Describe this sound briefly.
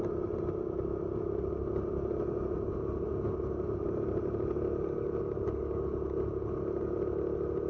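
Motorcycle engine running steadily while riding along the road.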